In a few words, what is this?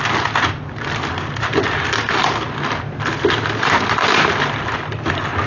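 plastic wrapping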